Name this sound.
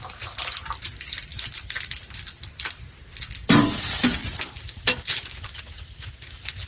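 pouring liquid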